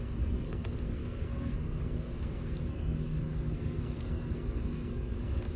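A steady low mechanical hum and rumble, with a few faint crunches of a sulcata tortoise chewing pumpkin.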